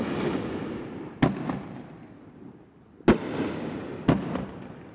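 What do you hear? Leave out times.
Dominator Pure Pyro 9-shot firework cake firing in sequence.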